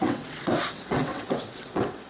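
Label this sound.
chewing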